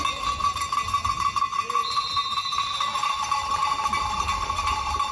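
Handheld cowbell shaken rapidly and without pause, a fast, even clanging at one steady pitch.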